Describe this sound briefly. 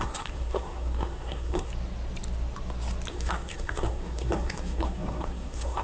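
Close-miked chewing and crunching of miyeokgwi (sea mustard sporophyll), a firm, chewy seaweed: a run of irregular crisp clicks and crunches over a steady low hum.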